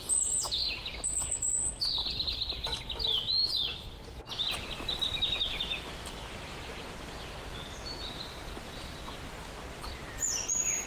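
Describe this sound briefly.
Birds singing and chirping in several short bouts of quick, high sweeping notes, over steady low background noise.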